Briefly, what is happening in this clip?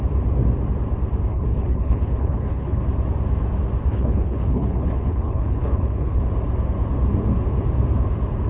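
Steady deep rumble of engines and machinery inside a ferry's enclosed vehicle deck.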